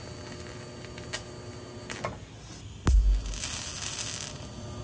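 Welding arc humming steadily on steel frame tubing, with a few light clicks. About three seconds in there is one loud thump, followed by a short hiss.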